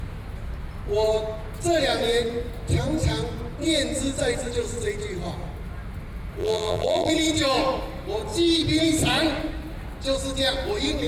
event activity of the Tiananmen Square protests, Sony PCM D50 + Soundman OKM II
中正區 (Zhongzheng), 台北市 (Taipei City), 中華民國